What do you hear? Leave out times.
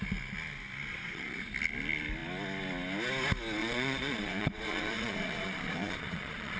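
Motocross bike engine revving hard, its pitch climbing and falling over and over as the rider works the throttle and gears around the dirt track. It is heard close up from a helmet-mounted camera.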